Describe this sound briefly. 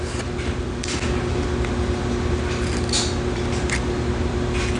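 Small plastic jars of nail gel handled in a cardboard box: a few light clicks and rustles.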